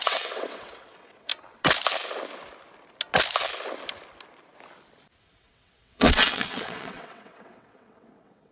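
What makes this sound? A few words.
rifle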